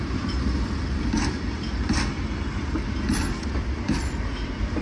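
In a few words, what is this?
train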